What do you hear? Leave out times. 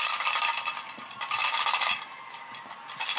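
Small tin of breath mints shaken hard.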